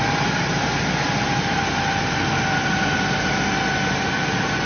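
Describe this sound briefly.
Engine of a steel tracked crawler carrier running steadily as it travels with a Kubota combine harvester loaded on top, with a high whine that wavers a little in pitch.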